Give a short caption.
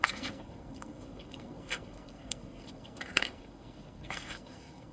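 A person eating close to the microphone: chewing, with irregular small clicks and crunches.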